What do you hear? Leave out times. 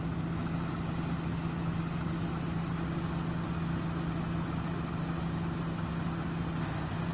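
Heavy diesel truck engine running at a steady idle, an unchanging low drone.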